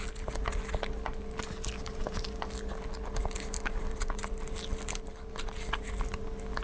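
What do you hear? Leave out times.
Close-miked eating: wet chewing and sharp mouth clicks on a soft cream-filled mochi-type dessert.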